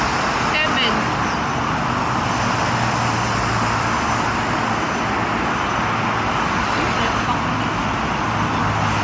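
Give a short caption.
Steady rumble of city traffic with faint, indistinct conversation from people close by.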